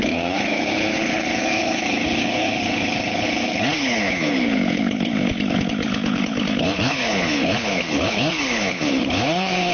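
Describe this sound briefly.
Stihl MS462 two-stroke chainsaw running at high speed.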